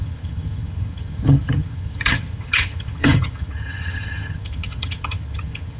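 Fine felt-tip pen tapping and writing on paper, with a few sharp clicks, the loudest about two to three seconds in, as the pen is set down.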